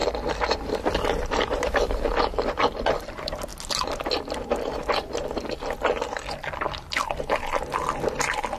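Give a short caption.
Close-miked eating: a person chewing mouthfuls of rice and chicken curry eaten by hand and biting into a curried chicken leg, with many small clicks throughout.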